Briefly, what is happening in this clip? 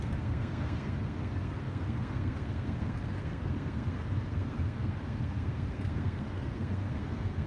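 Steady rushing air of an indoor shooting range's ventilation system, with a few faint clicks now and then.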